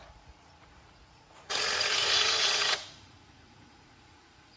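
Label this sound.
power drill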